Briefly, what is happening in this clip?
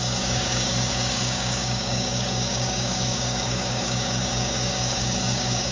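Belt grinder running: a steady electric-motor hum under the loud hiss of the abrasive belt.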